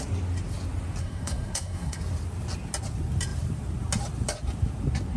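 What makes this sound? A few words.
wok spatula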